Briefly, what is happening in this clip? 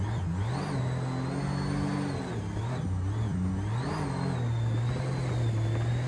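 Jet boat engine running hard at speed, its pitch rising and falling again and again with the throttle, with a high whine following it, over the rush of spray and wind.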